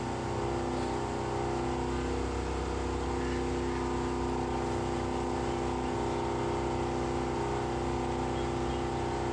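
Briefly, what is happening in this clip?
Diesel locomotive engine running at a steady speed: a constant drone with several held notes that never rise or fall.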